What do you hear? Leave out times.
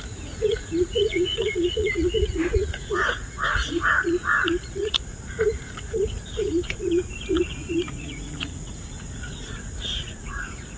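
Outdoor rural ambience with birds chirping and calling, and a steady high-pitched hum underneath.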